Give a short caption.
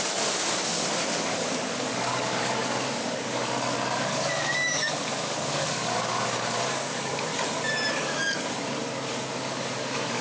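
Olive harvester's engine and machinery running steadily, its pitch shifting now and then.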